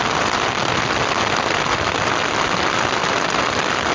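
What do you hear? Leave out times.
Heavy rain falling on a tent, heard from inside as a steady, dense hiss of drops on the fabric.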